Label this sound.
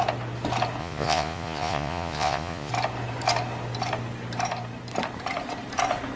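magnet motor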